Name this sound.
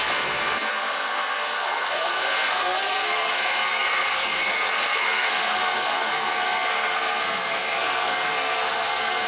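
diesel railcar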